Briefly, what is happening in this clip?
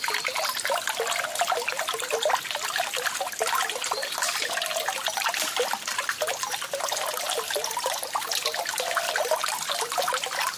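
Small paddle water wheels turning in a pond, splashing and trickling water steadily, with many fine quick clicks through it.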